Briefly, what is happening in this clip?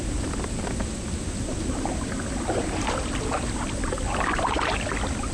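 Kayak paddle dipping and pulling through calm creek water.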